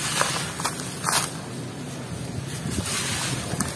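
Dry, coarse grainy material scooped by hand and let fall through the fingers back onto its pile: a continuous gritty trickling rustle, with a few short louder rushes as handfuls drop.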